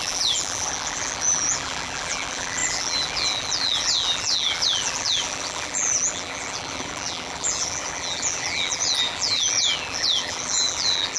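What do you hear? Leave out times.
Several songbirds chirping and calling over a faint steady background hiss: many short, high notes that slide down in pitch, coming in clusters.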